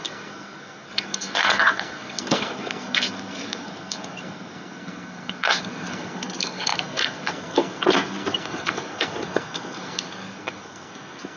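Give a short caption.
Hands working a small hand tool and plastic trim clips on a leather seat cover, making scattered sharp clicks and taps.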